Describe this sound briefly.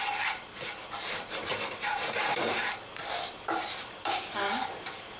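Spatula stirring and scraping a dry mixture of breadcrumbs, grated Parmesan and parsley around a nonstick frying pan.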